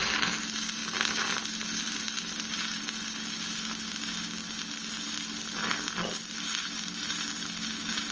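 Stick (MMA) welding arc from a thin 2.0 mm electrode at about 70 A, crackling and sizzling steadily as a fillet weld is run on thin-walled square steel tube.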